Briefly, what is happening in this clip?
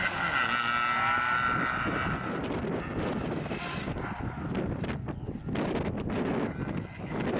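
Skoda Fabia rally car's engine working hard through a cone slalom, with heavy wind buffeting on the microphone.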